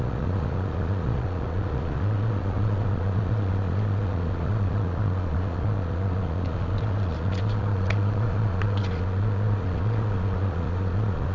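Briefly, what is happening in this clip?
Steady in-cabin drone of a car cruising at a constant speed.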